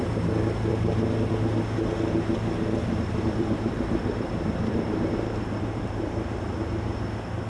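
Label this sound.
engine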